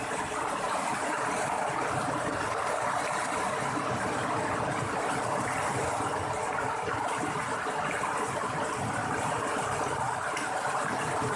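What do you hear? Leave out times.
Steady rush of a fast river current over rapids.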